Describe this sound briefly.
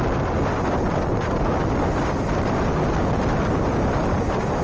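Steady rush of wind and engine noise from a Honda VTR250's 250 cc V-twin motorcycle cruising at road speed, picked up by a phone mounted on its handlebars.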